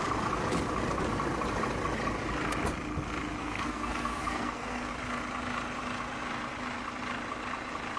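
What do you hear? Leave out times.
Iveco Eurostar 440E43 straight-six diesel idling steadily, with a steady whine over the engine note.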